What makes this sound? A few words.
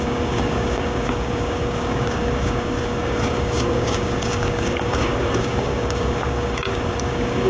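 reservoir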